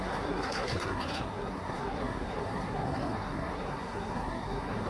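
Engine of a truck-mounted crane running steadily while a transformer hangs from its hook, with a few short knocks, the loudest near the end.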